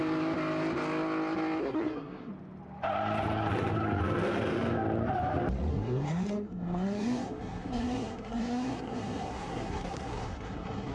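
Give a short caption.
Hyundai Genesis Coupe drifting: the engine revs up and down over and over as the throttle is worked, with tyre squeal from the sliding rear wheels.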